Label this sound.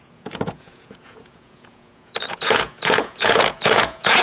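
impact driver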